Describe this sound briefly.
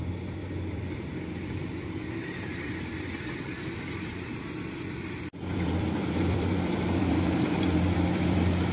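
Engines of a tracked rice-hauling cart and a rice combine harvester running steadily at work, a loud low hum.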